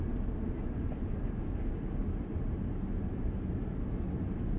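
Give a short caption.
Steady cabin rumble of an Airbus A350-900 taxiing, heard from inside the cabin, with its Rolls-Royce Trent XWB engines running.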